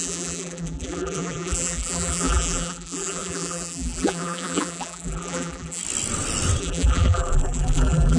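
Spinning reel being cranked steadily while a hooked fish is reeled in.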